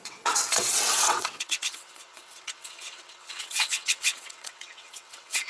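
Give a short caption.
A kitchen knife slicing and scraping green onions on a wooden cutting board. After a cut, a long run of quick clicks as kitchen scissors snip the green onions.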